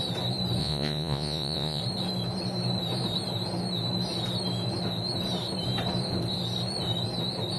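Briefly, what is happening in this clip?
AEG Öko-Lavamat front-loading washing machine tumbling its wash load: the drum motor starts up and runs with a steady high whine that wavers slightly, over a low hum.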